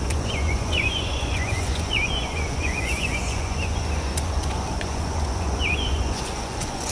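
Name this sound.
birds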